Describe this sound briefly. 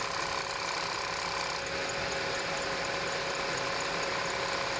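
Audi 3.0 TFSI supercharged V6 running after a cold start, with the mechanical cold-start noise that the owner believes comes from the upper driver's-side cam chain tensioner.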